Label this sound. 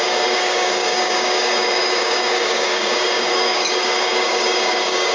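surface grinder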